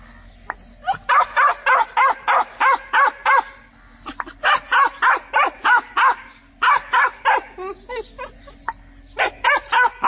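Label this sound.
dog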